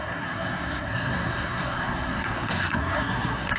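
A steady low background rumble with a few light clicks and taps, as a hand handles rubber hoses and fittings under a scooter's bodywork.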